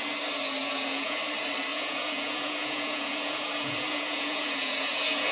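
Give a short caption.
Hydraulic pump of a 1:14.5 scale Metalhobi Hidromek H4 500 RC excavator running with a steady whine.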